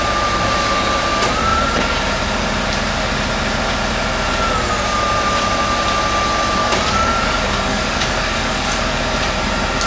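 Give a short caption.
Plasser & Theurer multiple tie tamper (track tamping machine) running.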